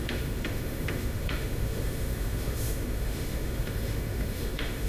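Chalk on a blackboard: about six short taps and strokes as letters are written and underlined, over a steady low rumble.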